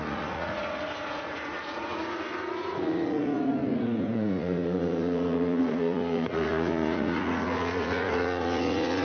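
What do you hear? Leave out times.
Racing superbike engines at full speed, several at once, their pitch repeatedly rising and falling with throttle and gear changes as a pack of bikes passes.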